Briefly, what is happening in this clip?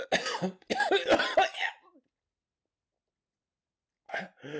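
A man coughing from the burning heat of a super-hot chili pepper he has just chewed.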